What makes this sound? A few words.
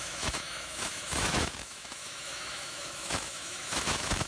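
gas torch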